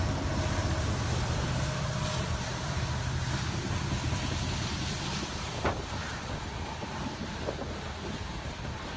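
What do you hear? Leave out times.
Norfolk Southern locomotive air horn sounding several tones at once, ending a blast.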